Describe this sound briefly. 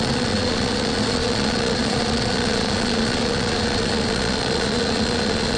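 DJI F450 quadcopter's four brushless motors (DJI E300, 920kV) spinning 9.4-inch props in steady flight, picked up by the onboard action camera.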